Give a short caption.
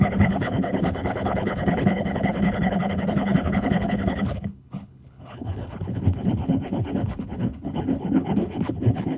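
Abrasive hand rubbing, like sanding or filing, in quick back-and-forth strokes.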